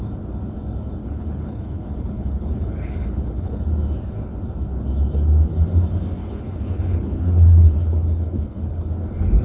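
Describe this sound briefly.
Low rumble of a car driving, its road and engine noise picked up by a dashboard drive recorder inside the car.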